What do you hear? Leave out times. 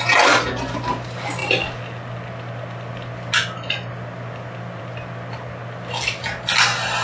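Foil trading-card packs being shuffled and handled, crinkling and rustling in irregular bursts, with sharp taps and clacks as packs are knocked together and set down in stacks on the table.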